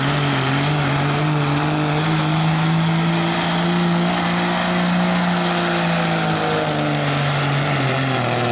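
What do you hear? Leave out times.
A 1997 Dodge pickup's Cummins diesel engine held at full throttle while dragging a truck-pulling sled.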